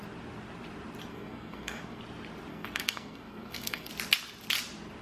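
Snow crab leg shells cracking and crunching as the meat is picked out, a run of sharp cracks and clicks that bunch together in the second half, over a steady low hum.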